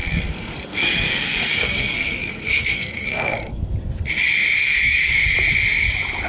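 Fishing reel drag buzzing as a big giant herring pulls line off against it, in two long runs of a few seconds each with a short break between.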